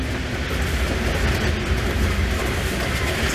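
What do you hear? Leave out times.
Paris underground train running at speed through a station: a steady, loud low rumble of wheels on rails and running gear.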